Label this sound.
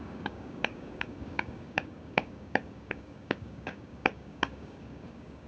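cat patting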